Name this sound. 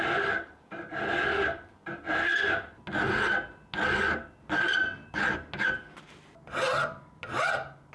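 file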